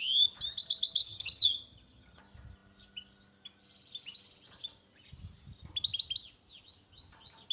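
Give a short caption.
European goldfinch singing strongly.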